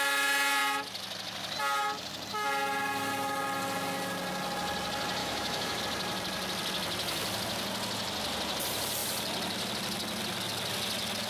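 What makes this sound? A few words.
freight train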